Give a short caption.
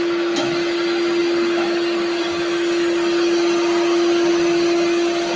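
Portable carpet extractor's vacuum motor running steadily, with a strong constant hum under a loud rushing suction noise. The sound wavers slightly as the floor wand is worked back and forth over the carpet.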